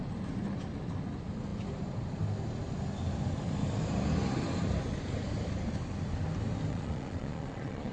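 City street traffic: a steady rumble of engines and tyres, swelling as a vehicle passes about three and a half to four and a half seconds in.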